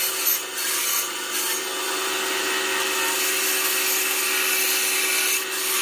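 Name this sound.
scroll saw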